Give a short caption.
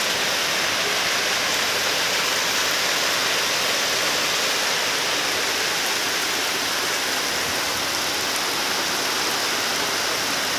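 Heavy rain falling steadily on fish-pond water, a dense, even hiss of drops striking the surface.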